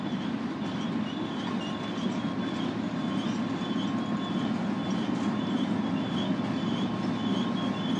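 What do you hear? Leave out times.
BNSF freight train cars rolling past: a steady rumble of wheels on rail, with a high wheel squeal broken into rapid repeated chirps and a steady lower whine.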